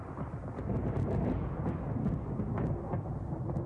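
Thunder rumbling continuously with sharp crackles through it, over a wash of rain.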